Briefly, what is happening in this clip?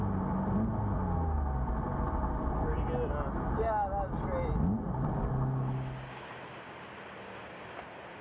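The 900 hp turbocharged engine of a Mitsubishi Lancer Evolution, heard from inside the cabin, pulling hard at full throttle with two quick upshifts.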